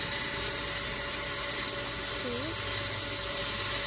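A steady hiss with a constant faint hum underneath. A short rising vocal sound comes a little past halfway through.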